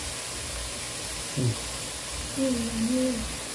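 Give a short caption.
Chopped garlic, onion, pimento peppers and shado beni frying in a metal pot, a steady, even sizzle.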